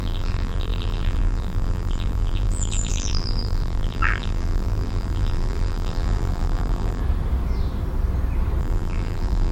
Malvern Wells, Worcestershire, UK - 5am
An experiment with longer recordings allowing the listener to engage more completely with the location.
MixPre 6 II with 2 x Sennheiser MKH 8020s.